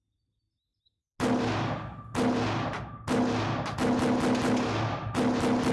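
AR-15 rifle firing about five shots roughly a second apart with its stock folded, each round cycling through the Dead Foot Arms Modified Cycle System. The recording is badly distorted from a gunfire-damaged microphone, so each report comes out as a long, harsh, buzzing blast instead of a short crack.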